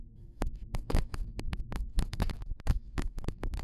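A bundle of Korsar-1 firecrackers going off in a rapid, irregular string of very loud, sharp bangs, many to the second.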